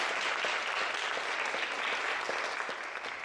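A church congregation applauding with dense clapping that begins to thin out near the end.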